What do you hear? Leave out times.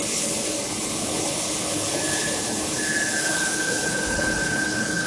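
Compressed-air paint spray gun hissing as paint is sprayed in passes.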